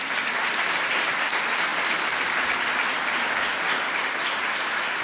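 Audience applauding, breaking out at once and holding steady.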